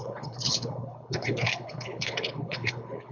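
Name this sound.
swatch sticks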